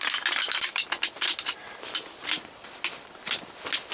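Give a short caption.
Small folding camping chair being opened and set up: a flurry of clicks and rattles from its frame.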